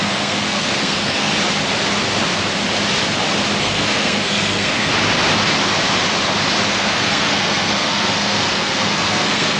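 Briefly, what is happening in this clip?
Sea water rushing and splashing along the hull of the Garinko-go icebreaking sightseeing ship under way, with wind and a steady low engine hum underneath.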